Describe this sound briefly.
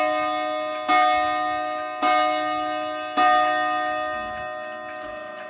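Seiko 30-day pendulum wall clock striking as its hands are turned by hand.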